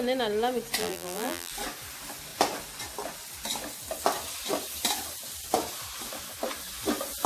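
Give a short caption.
Spatula scraping and knocking against a metal pan as shredded parotta with chicken gravy is stirred and fried, with light sizzling.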